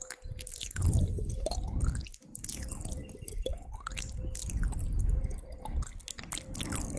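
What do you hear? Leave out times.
Close-miked ASMR mouth sounds: a continuous, irregular stream of wet clicks, smacks and pops from lips and tongue right at the microphone, with occasional louder low puffs.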